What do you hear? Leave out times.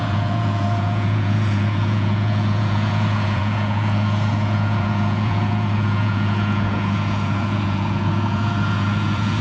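Claas Jaguar 970 self-propelled forage harvester running under load, cutting and chopping standing triticale with its Direct Disc header and blowing it into a trailer, together with the engine of the Fendt tractor pulling that trailer alongside. A loud, steady drone with a deep hum and several steady whining tones over it.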